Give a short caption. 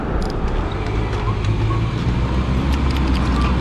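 Steady road noise from riding a modded fat-tire e-bike in traffic: tyre and wind rumble with a faint whine that drifts slowly in pitch, and cars passing.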